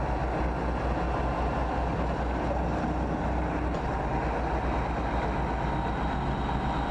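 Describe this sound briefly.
Heavy diesel engines of crawler bulldozers running hard under load as they pull an overturned mobile crane upright, a steady, dense rumble.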